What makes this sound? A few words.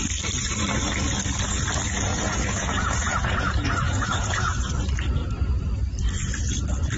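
birth fluid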